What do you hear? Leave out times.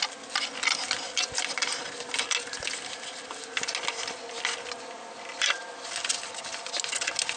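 Hand tools and leather being handled on a workbench: scattered light clicks and taps as tools and a metal ruler are set down and moved, with a few brief scraping swishes of leather and tool.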